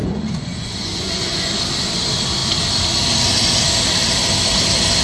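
Lennox L-Series rooftop unit's combustion air inducer (venter) motor running steadily in full heat mode, the pre-purge before the burners light, starting with a sharp click and growing slightly louder.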